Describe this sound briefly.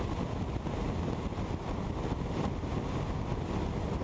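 Bass boat running at speed under its 150 hp outboard motor, heard mostly as a steady rush of wind buffeting the microphone, with water noise off the hull.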